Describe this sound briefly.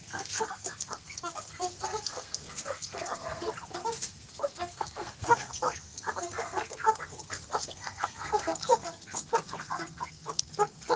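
Rhode Island White × Rhode Island Red cross hens clucking continuously as they feed, with many sharp ticks of beaks pecking grain off gravel.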